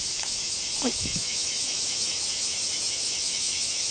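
Steady high-pitched insect drone with a faint regular pulsing, typical of summer insects in waterside weeds.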